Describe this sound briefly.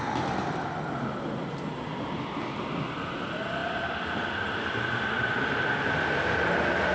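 Toyo Rapid Railway 2000 series electric train pulling out of an underground station.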